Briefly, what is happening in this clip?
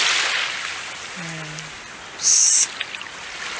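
Small waves washing up on a sandy shore.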